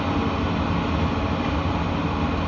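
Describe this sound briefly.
Hurricane wind and driving rain, a steady, loud rush with no let-up.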